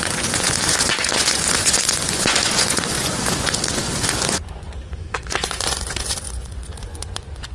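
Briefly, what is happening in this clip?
Aftermath of a large sodium–water explosion outdoors.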